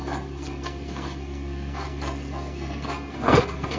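Excavator's diesel engine idling steadily while a buried corrugated plastic conduit is tugged and dragged out of loose soil, with scraping and rustling, loudest a little after three seconds in.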